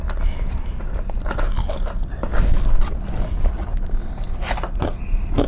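Close-up chewing and crunching of fried chicken fingers, with scattered small clicks and a louder burst of noise about two and a half seconds in.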